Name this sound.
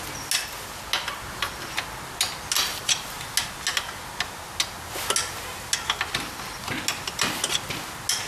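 wrench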